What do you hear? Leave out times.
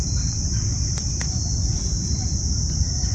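Steady chorus of insects: a continuous high trill with faint regular pulses, over a low, even rumble.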